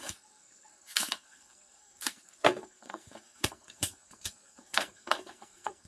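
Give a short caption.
Machete chopping and splitting thick bamboo culms.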